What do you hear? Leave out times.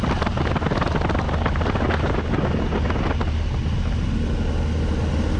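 Single-engine light aircraft's engine and propeller droning steadily, heard from inside the cabin, with wind rushing and buffeting the microphone in gusts.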